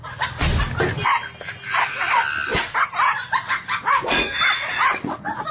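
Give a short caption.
A few sharp metallic clangs of a tin can knocked about on the ground, amid short high-pitched squeals and yelps from a monkey and a puppy scuffling.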